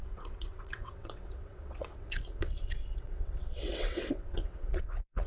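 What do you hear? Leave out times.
Close-miked eating of saucy dumplings.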